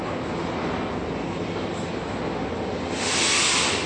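Electric core drill running steadily. About three seconds in, a loud hiss joins it for about a second.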